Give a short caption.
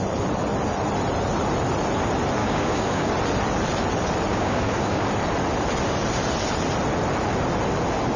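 Industrial pass-through spray washer for screws and bolts running.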